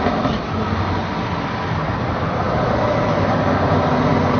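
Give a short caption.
Storm wind and rain on a car, heard from inside the cabin as a steady rushing noise over a low hum, growing louder.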